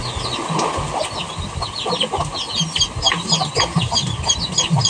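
Chickens clucking, with many quick high chirps overlapping, busier and louder from about three seconds in.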